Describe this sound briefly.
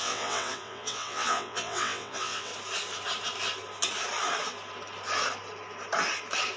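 Spoon stirring and scraping thick carrot halwa in a stainless steel pot, in repeated irregular strokes.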